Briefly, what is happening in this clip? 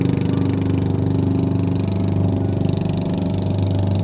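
An engine running steadily with a constant low hum. It grows a little louder.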